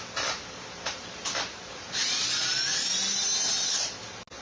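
Cordless drill-driver backing a screw out of the door's inner panel: a few short clicks as the bit is set, then the motor whines for about two seconds, its pitch rising a little, before it stops.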